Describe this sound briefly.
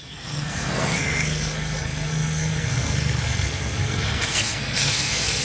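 Oxy-fuel cutting torch hissing steadily as it cuts through a steel beam, the sound changing abruptly several times.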